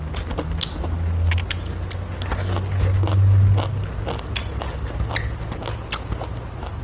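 Close-mic chewing of fried tilapia with raw leafy greens: irregular crunches and wet mouth clicks, over a low steady hum.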